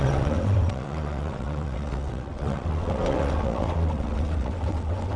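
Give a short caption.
Naturally aspirated air-cooled flat-six of a Porsche 911 race-style build, driving under way, heard from inside its bare cabin.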